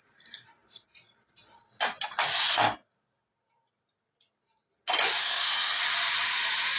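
Aluminium pressure cooker hissing steam loudly and steadily from its whistle valve, starting suddenly about four and a half seconds in, as water is poured from a ladle over the weight. Before it, a faint high whistle and a few clattering knocks around one and a half to two and a half seconds in.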